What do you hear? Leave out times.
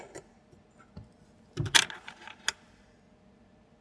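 Small plastic parts of a miniature kitchen set being handled: light clicks and clacks as a tiny cabinet door is worked and small plastic trays knock together while one is taken out.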